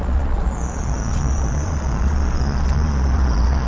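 Road traffic on the adjacent multi-lane street: a steady low rumble that builds slightly toward the end. A thin high whine comes in about half a second in and slowly falls in pitch.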